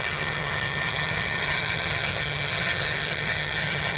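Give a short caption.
English Electric Lightning F6's twin Rolls-Royce Avon turbojets running at taxi power: a steady, loud whine of several high tones over a jet rush.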